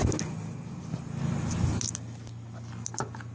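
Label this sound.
fork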